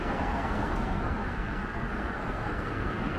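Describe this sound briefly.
Street traffic noise.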